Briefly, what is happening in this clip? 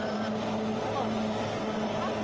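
Racing hydroplanes' two-stroke outboard engines running at full throttle, a steady drone that holds its pitch as the boats race.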